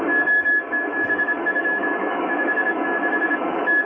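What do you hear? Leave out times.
Shortwave Morse code from the M12 Russian spy station on 14951 kHz, played through a Kenwood R-1000 receiver: a single high tone keyed on and off in dots and dashes over a steady band of static hiss.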